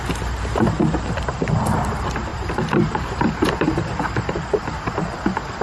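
Goats' hooves knocking on the wooden tops of cable spools as the goats step, jump and jostle on them: irregular sharp knocks, several close together about a second in and again around three to four seconds in, over a steady low rumble.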